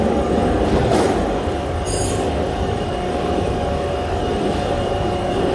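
Steady hum and rumble of heavy machinery in a sheet-metal fabrication shop, with a brief high-pitched squeal about one and a half seconds in.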